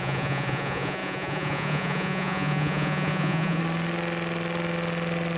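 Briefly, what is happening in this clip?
Pro street diesel pickup pulling a sled at full throttle: a steady engine drone climbing slowly in pitch under load, with a turbocharger whistle rising steadily to a very high pitch.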